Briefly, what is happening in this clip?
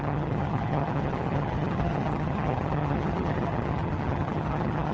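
Steady low rumble and even rushing noise from a car ferry's engines and machinery as the ship berths slowly alongside the quay.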